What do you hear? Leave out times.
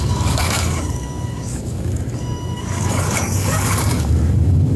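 Axial SCX10 Deadbolt RC rock crawler's electric motor whining in thin high tones as it drives off over the rocks.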